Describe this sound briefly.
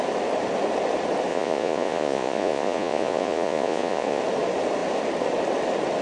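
Steady, even rumbling noise with a faint flutter in the low end, unchanging throughout.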